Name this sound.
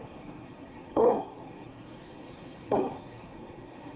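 man's voice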